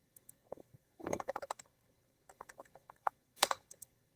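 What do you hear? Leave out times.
Typing on a computer keyboard: irregular keystrokes, coming in short runs.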